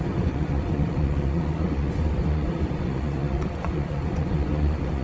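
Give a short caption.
Cabin noise of an Airbus A320 taxiing, heard from a window seat over the wing: the jet engines run at taxi power as a steady low rumble with a few steady hum tones and no change in pitch.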